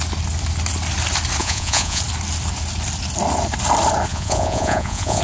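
Chiweenie (Chihuahua–dachshund mix) puppies play-fighting, with a quick string of about four short puppy yips a little past halfway, over faint crackling of dry leaves under their paws.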